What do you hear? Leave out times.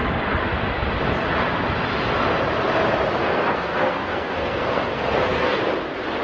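Boeing 747-8 freighter's four GEnx turbofans on final approach and touchdown: a loud, steady jet roar with a faint whine in it that slowly falls in pitch.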